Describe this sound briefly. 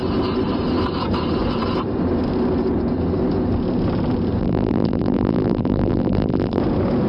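Steady engine and road noise of a car being driven through city traffic, heard from inside the cabin.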